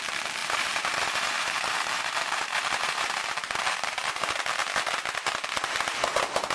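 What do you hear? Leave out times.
A long string of firecrackers going off, a dense, unbroken rattle of rapid bangs.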